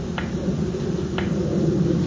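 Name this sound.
ticking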